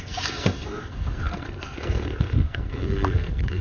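A Secchi disk dropped over the side of a boat splashes into the lake in the first second, followed by an uneven low rumbling noise.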